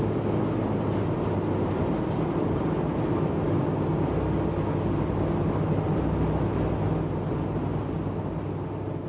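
Steady road and engine noise heard inside the cabin of a moving vehicle at highway speed, a low rumble with a faint even hum, fading out near the end.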